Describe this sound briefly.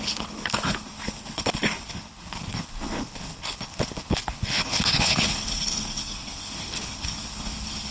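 Eberspacher D2 diesel heater running just after it has fired up, following a workaround for its no-start fault.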